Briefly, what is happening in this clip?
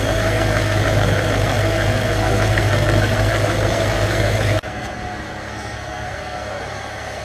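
Audi S4 4.2 V8 (BBK) engine idling with a rapid, even tapping from the intake manifold, which comes from the runner-length flap ticking under the pulsing intake air.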